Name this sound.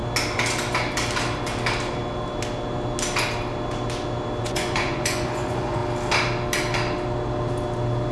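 chain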